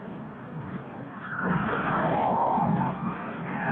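Road traffic noise: a vehicle's tyres and engine swell as it passes on the road, loudest about two and a half seconds in, then fade.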